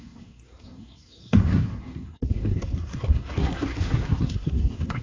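Lake water splashing, with wind buffeting the microphone. A loud rush of wind about one and a half seconds in, then after an abrupt cut a steady wash of splashing with irregular small slaps.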